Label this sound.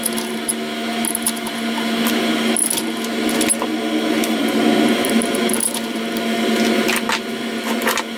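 metal parts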